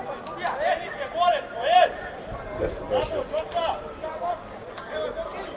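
Men's voices shouting and calling out at a distance, in short irregular bursts, with a few sharp clicks between them.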